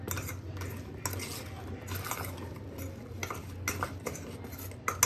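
A spoon clinking and scraping against a bowl in quick, irregular strokes as boiled soya chunks are mashed and mixed into a thick spiced marinade.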